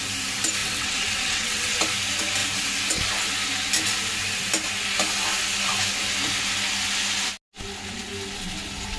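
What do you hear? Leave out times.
Potato and brinjal pieces sizzling as they fry in a steel kadai, with a metal spatula clicking and scraping against the pan as they are stirred.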